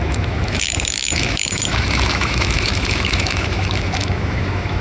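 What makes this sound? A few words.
fish splash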